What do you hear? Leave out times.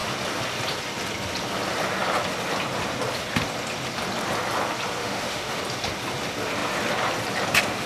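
A steady hiss like rain throughout.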